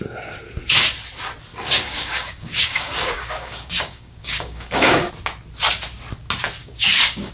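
Soft, irregular rustles and scuffs, about two a second, from someone walking about on a hard floor while carrying and handling the recording phone.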